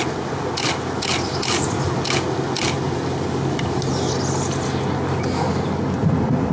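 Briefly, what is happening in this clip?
A distant Boeing 747 taking off, its jet engines a steady low rumble.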